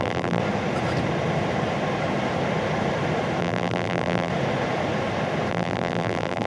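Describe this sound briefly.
Steady road noise inside a car's cabin while driving on a snow-covered road: engine and tyre rumble.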